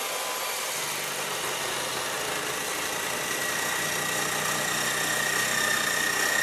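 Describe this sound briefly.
A 14-inch dry cut saw with a carbide-tipped cold-cut blade cuts through steel angle iron, running loud and steady with a high ringing whine over a harsh cutting noise.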